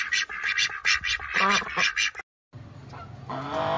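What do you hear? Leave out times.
A rapid run of short, high chicken clucks.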